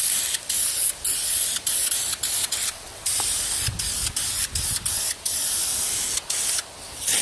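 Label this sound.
spray can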